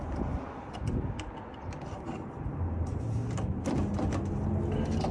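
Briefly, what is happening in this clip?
Hands working the rubber intake tube off the front of an M62 supercharger.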